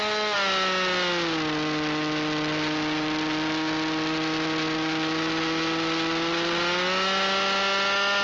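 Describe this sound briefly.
Single-cylinder engine of an aerobatic RC model plane, picked up close by the onboard camera and running steadily in flight.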